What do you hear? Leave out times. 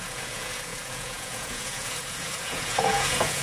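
Broccoli and sliced marinated meat sizzling in a nonstick frying pan as they are stir-fried with a wooden spatula.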